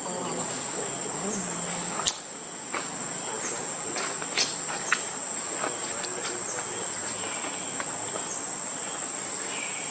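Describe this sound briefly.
Insect chorus.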